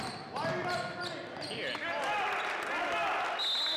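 A basketball dribbled on a hardwood gym floor, with sneakers squeaking during a fast break. Near the end, a short high referee's whistle blast stops play.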